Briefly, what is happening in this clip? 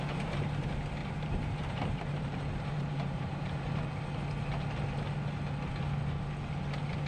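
John Deere tractor's diesel engine running steadily as it pulls a manure spreader across the field.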